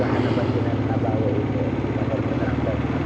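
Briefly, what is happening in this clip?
Suzuki GSX-S150's single-cylinder engine idling steadily.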